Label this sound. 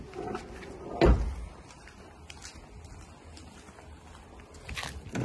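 car door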